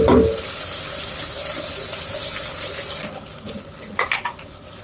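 A wooden spatula knocks three times on the rim of a stainless steel pressure cooker, the metal ringing briefly. Then onions, tomatoes and green chillies fry in oil in the cooker with a soft sizzle that fades, with a few light clicks from the spatula later on.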